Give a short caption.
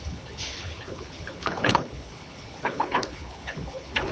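Red fox and domestic cat at close-contact play.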